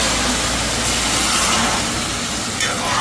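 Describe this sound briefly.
Seasoned liver tipped from a bowl into a pot of hot caramelised sugar, the browning for a Trinidad-style stew.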